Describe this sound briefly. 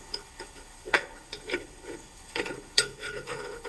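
Light, irregular metal clicks and taps as a ball screw is worked up through a mini mill's base casting from underneath, with a few sharper knocks among them.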